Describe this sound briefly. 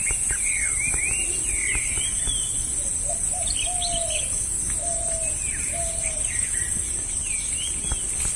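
Wild birds chirping and calling.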